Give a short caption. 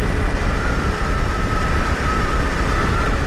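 Honda CRF300 Rally's single-cylinder engine running on the move, with steady road and wind noise.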